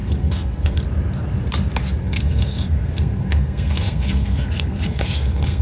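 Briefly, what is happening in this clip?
Green cardstock being folded along its score lines and pressed flat by hand: faint, scattered crackles and rustles of stiff paper, over a low steady hum.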